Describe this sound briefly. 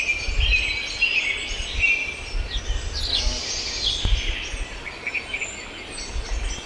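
Garden birds singing, many short high chirps and trills.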